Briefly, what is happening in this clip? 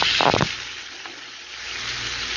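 Salmon fillet frying in butter, olive oil and red wine vinegar in a nonstick pan: a steady, bright sizzle whose level shifts a few times.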